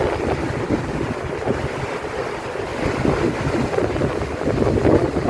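Wind buffeting the microphone in uneven gusts over the steady wash of rough surf breaking on a sandy beach.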